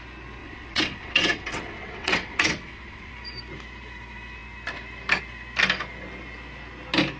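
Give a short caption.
Marbles rolling and clattering through plastic marble-run tracks, tubes and funnel bowls.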